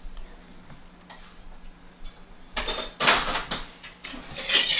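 A metal spoon scraping and digging in a cup of a metal muffin tin, working out a portion of baked cornbread dressing. There are two scraping passes, one a little past halfway and a shorter one near the end.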